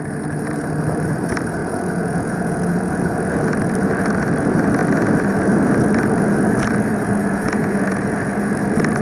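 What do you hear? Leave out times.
Steady wind and rolling noise on the microphone of a moving bicycle.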